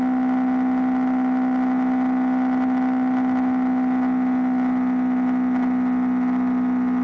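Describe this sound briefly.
BMW GS motorcycle engine running while riding along at road speed.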